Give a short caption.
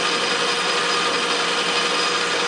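Metal lathe running while a narrow parting tool cuts a thread-relief groove into a lead-screw blank: a steady machining sound with constant whining tones over the cutting noise.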